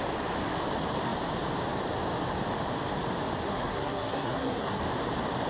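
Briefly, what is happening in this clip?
Steady rush of water pouring down a concrete dam spillway and churning white at its base.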